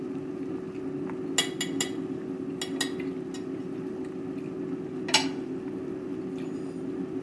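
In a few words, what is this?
cutlery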